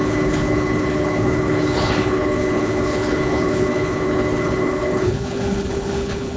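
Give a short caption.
Stepper motors of a homemade 3D printer whining as it runs an auto-home, the pitch changing as the axes move in turn.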